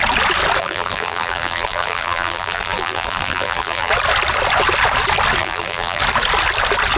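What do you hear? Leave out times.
Small shallow stream pouring over and around stones in a short cascade, a steady, unbroken splashing rush of water.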